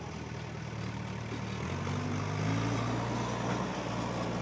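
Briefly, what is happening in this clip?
Diesel engine of an Ashok Leyland tipper lorry pulling away over rough ground, revving up and dropping back several times as it changes gear.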